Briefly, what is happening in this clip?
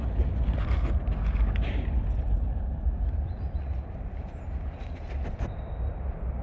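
A dog chewing a dried cow ear.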